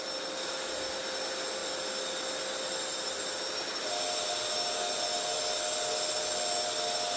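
Festool Planex long-reach drywall sander running with its dust extractor on a drywall ceiling: a steady rushing hiss with thin high whines, joined by a lower hum about three and a half seconds in.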